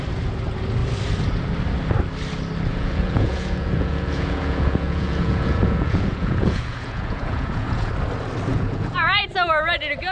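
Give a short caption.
Small Mercury outboard motor running on an inflatable dinghy under way, with water rushing along the hull and wind on the microphone.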